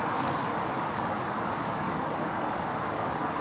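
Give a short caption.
Scattered short, high chirps and twittering from small birds over a steady background hum.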